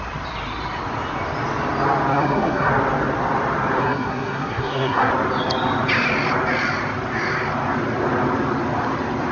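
Crows cawing several times over a steady outdoor background.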